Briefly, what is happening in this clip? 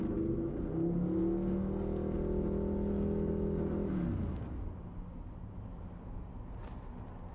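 A Class 66 diesel-electric locomotive's engine drones as it passes hauling a container freight train.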